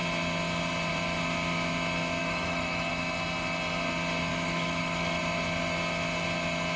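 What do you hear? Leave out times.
Surface planer running steadily while a Sapele board is fed across its cutter block, a constant machine whine.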